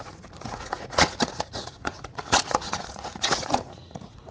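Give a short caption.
Cardboard trading-card mini box being handled and opened by hand: scattered taps, knocks, scrapes and crackling of cardboard and wrapper.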